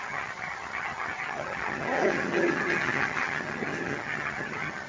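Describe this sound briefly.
A large flock of geese calling overhead: a dense chorus of many overlapping honks.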